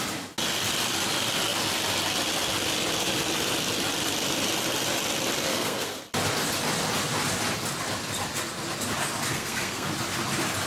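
Steady running noise of model trains on an exhibition layout, blended with the hubbub of the hall. The sound dips and comes back abruptly twice, under half a second in and about five and a half seconds in.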